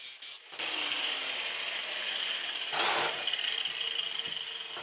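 A power tool running steadily as it cuts a piece out of a 1935 Ford truck's sheet-steel firewall, growing louder about a second in, with one loud clank about three seconds in.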